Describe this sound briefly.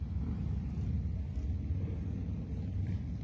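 A procession of motorcycles, mostly Harley-Davidson V-twin touring bikes and trikes, riding past close by. Their engines make a deep, steady sound with no letup.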